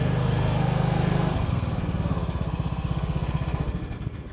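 The Stiga Park 520 P ride-on mower's single-cylinder Briggs & Stratton petrol engine runs steadily, then drops in speed about one and a half seconds in. Its firing slows into separate beats and stops near the end, with a single knock as it stops.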